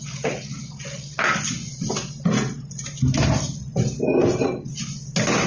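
Metal kitchen utensils and cookware clinking and scraping, in irregular knocks spaced about half a second apart, with a few louder clanks.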